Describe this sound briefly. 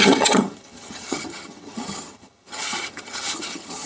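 Close handling noise of hands working fishing line right by the phone's microphone while tying a knot: rustling and rubbing.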